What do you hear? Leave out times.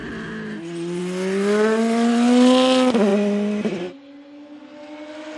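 Audi RS 5 DTM race car's two-litre turbocharged four-cylinder engine at speed.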